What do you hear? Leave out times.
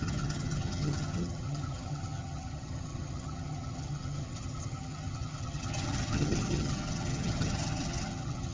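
Diesel locomotive engine running as a train approaches, growing steadily louder.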